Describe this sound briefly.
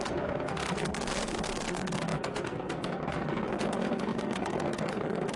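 Falcon 9 rocket in powered ascent under its first-stage Merlin engines: a steady, loud roar with a dense crackle running through it.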